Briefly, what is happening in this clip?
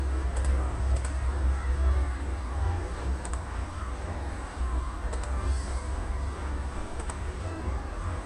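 Computer mouse clicking: about a dozen single clicks spaced irregularly, over a steady low hum.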